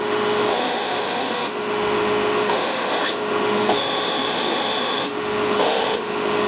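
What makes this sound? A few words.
power tool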